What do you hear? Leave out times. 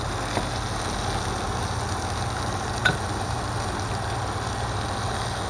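Single-burner propane camp stove running with a steady hiss while fish fries in oil in a skillet.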